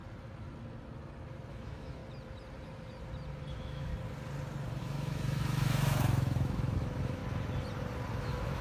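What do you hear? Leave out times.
Road traffic on a multi-lane highway: heavy lorries and motorcycles drive past, their engine and tyre noise swelling into two close pass-bys.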